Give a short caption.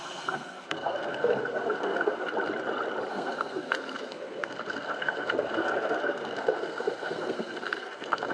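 Underwater water noise picked up by a dive camera: a continuous muffled wash and gurgle of moving water that swells and fades, over a faint steady high tone, with a couple of sharp clicks.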